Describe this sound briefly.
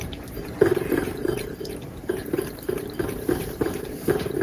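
A cat lapping water from a bowl: quick, even wet laps in runs, broken now and then by short pauses.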